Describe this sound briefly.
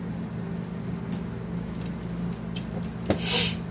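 Tarot cards being handled.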